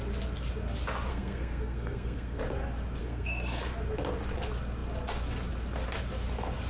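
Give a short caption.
Hands handling small cardboard card boxes and a plastic wrapper: scattered taps, clicks and rustles.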